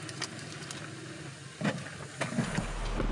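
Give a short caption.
Backpack gear being handled and put on: fabric rustling with many small, sharp clicks of straps and buckles, over a steady outdoor background hiss.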